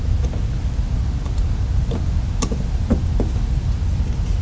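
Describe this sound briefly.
Scattered light clicks and knocks as a carbon-fibre drone frame and a small screwdriver are handled on a silicone work mat while a motor is screwed down, over a steady low hum.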